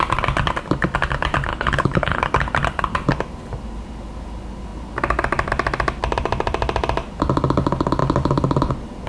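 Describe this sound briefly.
Typing on a Nuphy Field75 mechanical keyboard fitted with Nuphy Polaris switches (long-pole stems, factory lubed): a fast, steady run of keystrokes, crisp with a slight clack.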